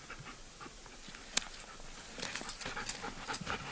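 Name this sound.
dog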